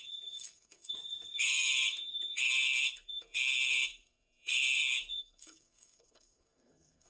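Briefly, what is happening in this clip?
Fire alarm horns sounding in a temporal-three evacuation pattern.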